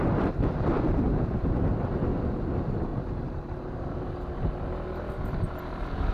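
A vehicle engine running under heavy wind buffeting on the microphone, a dense low rumble with a faint engine tone that rises slightly partway through.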